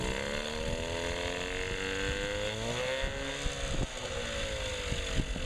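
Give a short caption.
Small Johnson outboard motor running just after being drill-started.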